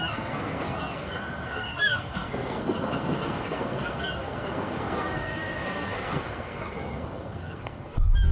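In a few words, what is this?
sea waves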